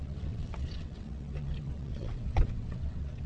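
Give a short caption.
Close-up chewing of a burger topped with chips, with scattered short rustling and mouth noises.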